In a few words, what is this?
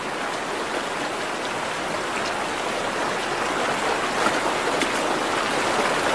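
stream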